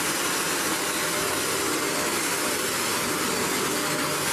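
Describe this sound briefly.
Shark NV602UKT Lift-Away upright vacuum cleaner running on carpet, a loud, steady motor whoosh.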